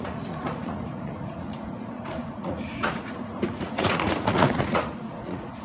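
Foil snack bag of chicharon crinkling and rustling as a hand digs into it, in irregular crackles with a dense burst about four seconds in.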